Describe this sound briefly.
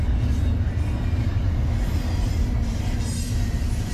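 Double-stack intermodal freight train rolling past: a steady heavy rumble of the container cars, with high-pitched wheel squeal coming and going over it.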